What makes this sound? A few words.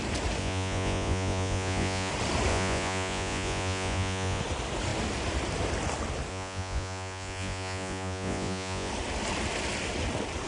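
sea waves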